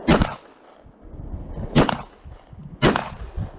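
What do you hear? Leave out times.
Glock 34 9 mm pistol fired about fifteen times in quick strings.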